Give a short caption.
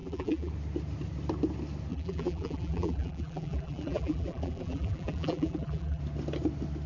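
Fishing boat's engine running with a steady low drone, under irregular short knocks and patter.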